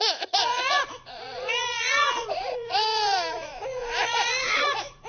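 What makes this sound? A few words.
baby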